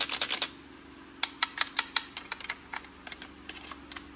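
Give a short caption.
ASMR tapping: a thin stick tapped on a plastic Polly Pocket unicorn toy in quick runs of sharp clicks.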